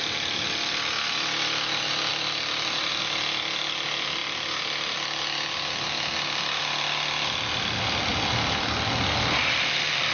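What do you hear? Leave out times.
Hand-held jigsaw running steadily as it cuts along a marked line through a wooden floor panel.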